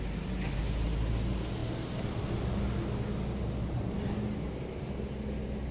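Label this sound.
vehicle engine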